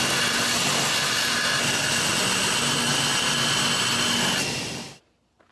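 Belt grinder running with a 1084 carbon-steel knife blank pressed against the abrasive belt, grinding the handle section flat: a loud, steady grinding hiss with a high whine. It cuts off abruptly about five seconds in, followed by a few faint clicks.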